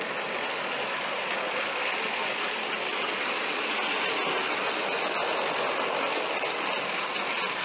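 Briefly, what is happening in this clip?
OO gauge model goods train running past on the layout's track: a steady whirring rattle of wheels on rail.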